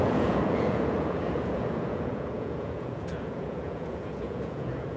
São Sebastião, Lisboa, Portugal - The Red Line (Lisbon Metro)
The Red Line (Lisbon Metro), from Airport to Sao Sebastião.
11 April 2022